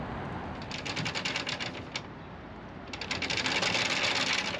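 Anchor windlass being cranked by hand with its handle to haul in the chain of a snagged anchor, the pawl clicking rapidly in two bursts, the second longer and louder.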